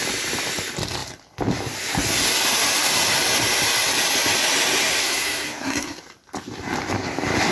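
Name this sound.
inflatable boat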